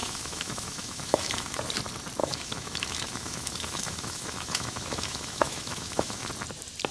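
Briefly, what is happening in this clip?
Chopped tomatoes and onions sizzling in a frying pan on a gas range, with a spatula scraping and tapping against the pan as the sauce is stirred.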